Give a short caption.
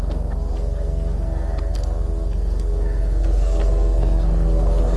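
A steady low hum with even tones beneath it, slowly growing louder.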